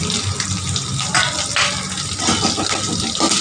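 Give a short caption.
Cumin seeds, garlic, ginger and green chilli sizzling in hot ghee in a metal kadai while a spoon stirs them, scraping and clicking against the pan.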